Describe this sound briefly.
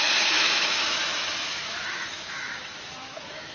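Watery ground masala paste hitting hot oil in a pan.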